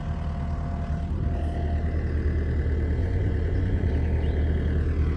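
Tracked skid steer's diesel engine idling with a steady low hum, the machine stopped close by.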